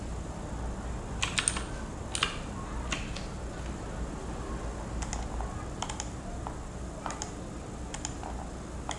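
Scattered sharp clicks, single and in small clusters, from a computer keyboard and mouse being used to step through the Windows setup menus, over a low steady hum.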